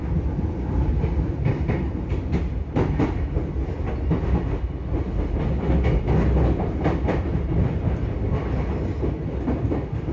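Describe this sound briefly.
Odakyu 8000 series field-chopper commuter train heard from inside the car.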